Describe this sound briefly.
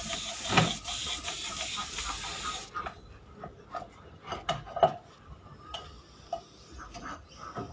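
Compressed-air paint spray gun hissing in a string of short and longer bursts, broken by many brief gaps, as it is flushed through to clean it after painting.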